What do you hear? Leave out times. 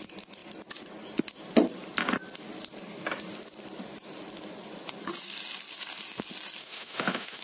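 Mustard seeds crackling and popping in hot oil in a pan, with sharp scattered pops.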